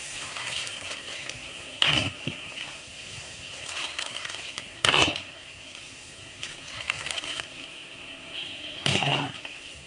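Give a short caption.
A ladle clinks a few times against an iron wok as soup is scooped and poured.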